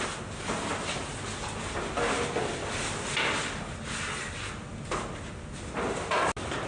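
Room ambience with scattered short knocks and clatters, a sharp one about three seconds in and a louder one near the end that cuts off suddenly.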